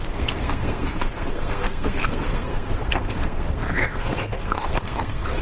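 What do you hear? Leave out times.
Close-miked eating sounds: biting and chewing sauce-covered meat, with irregular wet smacks and clicks. Gloved fingers tear the meat apart, over a steady low rumble.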